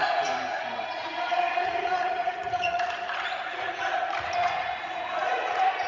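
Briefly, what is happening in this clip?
Live basketball play on a hardwood court in a large sports hall: the ball dribbled and bouncing on the floor, with players' and coaches' voices calling out on court.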